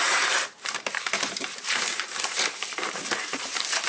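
Padded paper mailer being slit open with a utility knife, a loud tearing rasp in the first second, then steady crinkling and rustling of the envelope as it is handled and opened.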